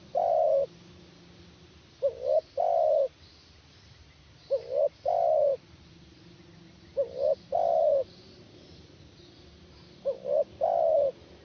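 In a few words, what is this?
dove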